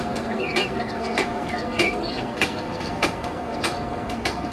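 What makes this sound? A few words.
crossing bell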